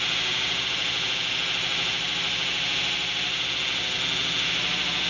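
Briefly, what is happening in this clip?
Belt grinder running with steel pressed against the moving belt, a steady hissing grind.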